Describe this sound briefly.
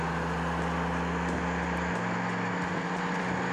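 A car driving at speed, a steady rushing noise of tyres and wind.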